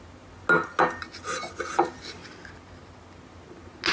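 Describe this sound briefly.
Steel drink can and drinking glass handled on a table: a run of sharp clicks and taps, among them the can's pull-tab snapping open.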